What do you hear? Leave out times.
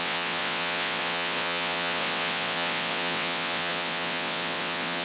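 Rushing water, a steady even rush.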